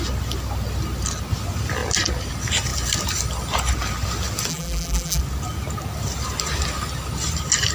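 A few short sharp clicks and light rustles, the loudest about one and a half seconds in, again about a second later, and near the end, over a quiet background hum.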